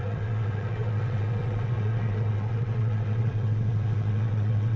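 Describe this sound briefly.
Car engine and road noise heard from inside the cabin while cruising on a highway: a loud, steady low drone that holds even throughout.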